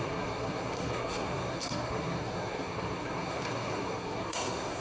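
Small clicks of metal and plastic as a potato is fitted onto a hand-cranked spiral potato cutter, with one sharp click about four and a half seconds in, over a faint steady hum.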